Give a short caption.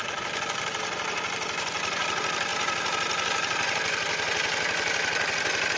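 Old Kubota walk-behind hand tractor's single-cylinder diesel engine running steadily under load as its cage wheels drag through a flooded rice paddy, levelling the mud.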